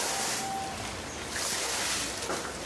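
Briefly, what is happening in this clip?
A plastic bag and paper wrapping rustling and crinkling as they are handled, in irregular bursts.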